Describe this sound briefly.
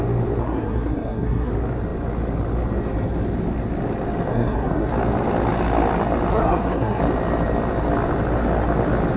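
Helicopter flying overhead.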